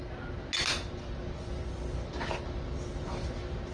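A single sharp clink of a kitchen utensil against the mixing bowl about a second in, as baking powder is added, followed by faint soft handling sounds.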